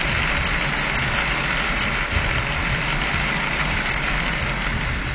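Strong typhoon wind rushing steadily at a window, spinning the propeller of a wind-powered toy, with light rapid ticking, about six a second, that stops near the end.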